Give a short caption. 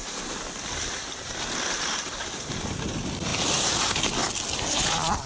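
Skis hissing and scraping over packed snow on a downhill run, with wind rushing over the microphone.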